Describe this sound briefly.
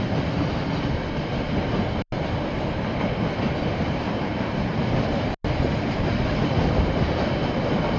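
KiwiRail diesel locomotive passing close by.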